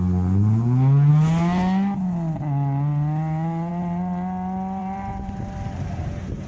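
Hillclimb race car's engine launching hard and revving up through the gears. The pitch climbs sharply, drops suddenly at a gear change about two seconds in, climbs more slowly again, then falls away near the end as the car gets further off.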